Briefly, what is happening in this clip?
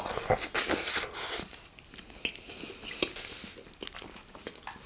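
Close-miked eating: a person chewing and biting through mutton curry with soft flatbreads (naan and laccha paratha), with many small wet mouth clicks.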